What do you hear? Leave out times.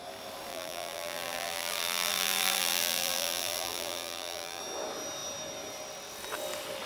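Radio-controlled model helicopter in flight.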